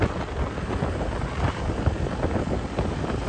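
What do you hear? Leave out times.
Wind rushing over the microphone and road noise from a Honda Wave 110 underbone motorcycle ridden at about 60 to 90 km/h, its small four-stroke single-cylinder engine pulling underneath.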